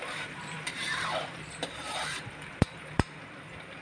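Garlic and green chillies sizzling in hot mustard oil in an iron kadhai, with a steel spatula scraping and stirring through the oil in the first half. Two sharp clicks come a little under and a little over three seconds in, then only the sizzling goes on, quieter.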